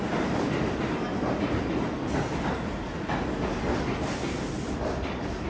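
New York City subway train moving along the platform: a steady loud rumble of steel wheels on the rails, with a clack every second or so as the wheels cross the rail joints.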